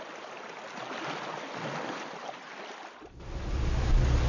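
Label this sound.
ocean surf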